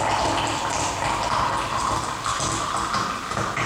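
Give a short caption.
Water poured from a red enamel kettle in a thin stream into a glass French press of coffee, a faint steady trickle whose pitch rises slowly as the press fills.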